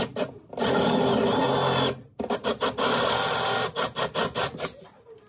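A cordless drill driving a hole saw through plywood, cutting a round finger-pull hole. It runs in two long bursts, then in short stop-start pulses on the trigger from about halfway, and stops near the end.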